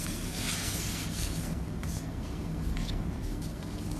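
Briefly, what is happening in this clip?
Hands handling paper packaging and small alcohol prep pad sachets.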